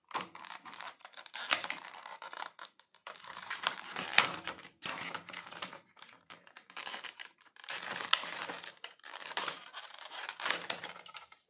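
Utility knife cutting open a stiff clear-plastic blister pack, the plastic crackling and crinkling as it is sliced and pried apart. The sound comes in repeated bursts with sharp clicks.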